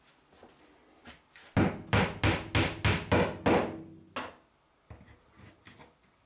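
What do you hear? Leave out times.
Hammer tapping plastic wall plugs into drilled holes in a wall.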